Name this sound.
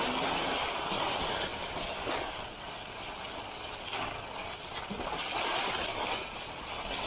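e-bike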